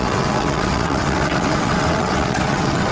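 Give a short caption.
Steady hum of an electric rig running: the generator unit's driving motor.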